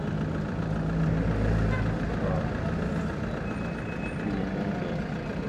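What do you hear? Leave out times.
Street traffic heard from inside a car with its side window open: a steady road-noise wash.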